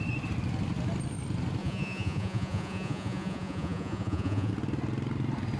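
Motor scooter and motorcycle engines running close by in busy street traffic, a steady low drone.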